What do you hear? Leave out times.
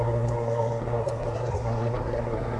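Steady electric hum of an electrofishing shocker running while its pole is swept through the water, with a few sharp clicks.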